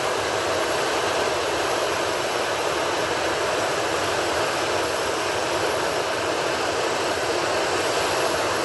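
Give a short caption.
Boeing 737-800's CFM56 jet engines running at low power as the airliner rolls slowly on the wet runway: a steady, even jet roar that neither rises nor falls.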